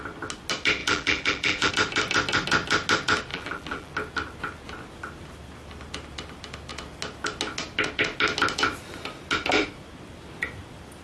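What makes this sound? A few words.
stir stick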